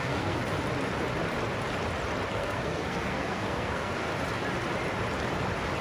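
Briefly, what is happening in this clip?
Steady rushing of flowing water, an even wash of noise that does not change.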